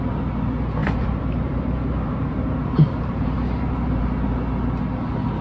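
Steady low background hum with handling noise from a vinyl record being moved: a soft thud about three seconds in and a couple of faint clicks.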